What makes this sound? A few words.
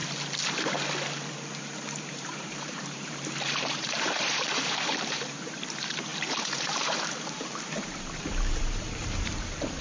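fish splash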